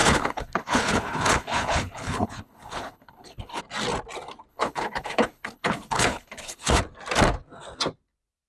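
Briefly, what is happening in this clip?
A cardboard toy box being handled and opened by hand.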